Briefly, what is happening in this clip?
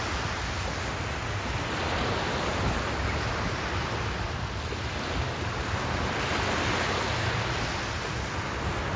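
Small, calm sea waves breaking and washing up a sandy beach.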